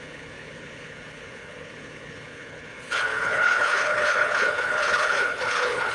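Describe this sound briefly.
Portable pipe end-prep machine running with a steady high whine.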